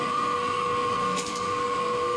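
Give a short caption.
Hydraulic wood-shavings bagging press baler running.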